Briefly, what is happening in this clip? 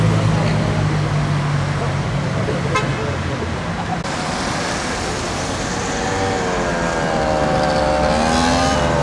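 Ferrari 812 Superfast's V12 accelerating hard.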